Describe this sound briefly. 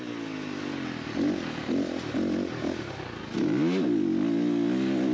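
Dirt bike engine under hard racing throttle, its pitch climbing through the revs and dropping off again and again as the rider accelerates, shifts and backs off. There is a rushing noise over it.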